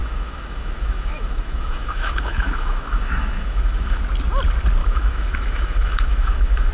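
Canoe paddle strokes dipping and pulling through calm water, over a steady low rumble. A single sharp knock comes a little past five and a half seconds in, and short high chirps come and go.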